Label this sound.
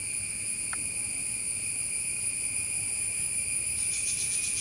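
bird song, insect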